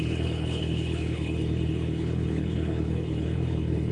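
Kawasaki Ninja 1000's inline-four engine idling steadily through newly fitted aftermarket slip-on exhausts, one on each side of the bike.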